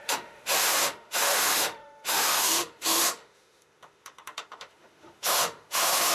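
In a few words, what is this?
impact wrench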